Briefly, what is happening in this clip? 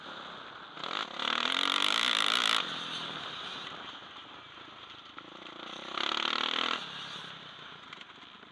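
Yamaha motocross bike's engine revving and falling back as it is ridden hard round a dirt track, heard from a helmet-mounted camera with wind rushing on the microphone.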